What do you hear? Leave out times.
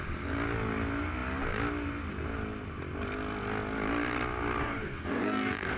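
450cc single-cylinder four-stroke race quad engine revving up and down hard, rising and falling again and again as the quad is ridden around a dirt track, heard from a camera mounted on the quad.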